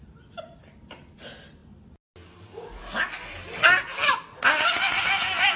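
After a few faint clicks, an angry cat growls and yowls with a hissing edge. The wavering cry builds about two and a half seconds in and stops abruptly near the end, while the cat swats at a hand.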